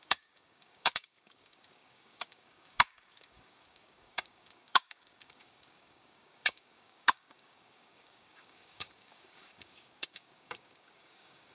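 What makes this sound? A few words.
hatchet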